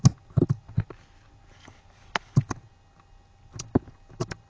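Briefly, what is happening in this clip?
Scattered sharp clicks and knocks with light rustling, irregular and some loud: handling noise from a hand playing with pet rats close to the microphone, over a faint steady hum.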